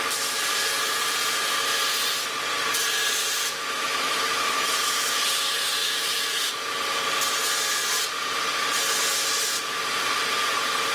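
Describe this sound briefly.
Belt grinder running, with a knife handle being ground against its sanding belt.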